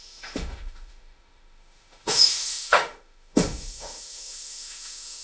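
Low-rise scissor car lift being lowered under a vehicle: a clunk about half a second in, a sharp hiss, then a click and a loud clunk as it comes down, followed by a steady faint hiss as it descends.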